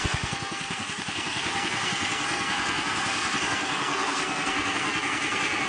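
An 8 hp Honda single-cylinder gasoline engine running steadily under load from belt-driven alternators, with an even, rapid firing beat.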